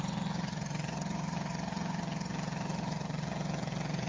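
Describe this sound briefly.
Cold start of a 13 hp lawn tractor engine.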